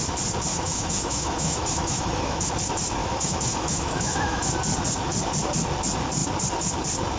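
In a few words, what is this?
spray gun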